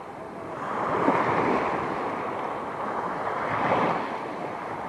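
Wind noise on the microphone over the sea, an even rushing that swells about a second in and again around four seconds.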